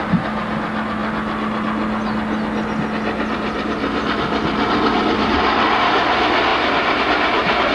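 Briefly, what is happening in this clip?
Norfolk & Western Class A 2-6-6-4 steam locomotive No. 1218 climbing the grade with a heavy passenger train, its working exhaust heard through the tunnel and growing steadily louder as it approaches.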